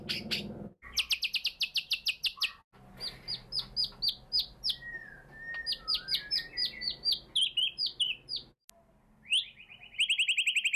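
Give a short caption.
White-rumped shama (murai batu) singing loudly in a cage: fast rattling trills of rapidly repeated notes, with whistled upward glides and slurred phrases, broken by short pauses.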